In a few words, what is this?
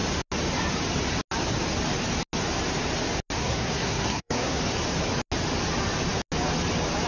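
water slide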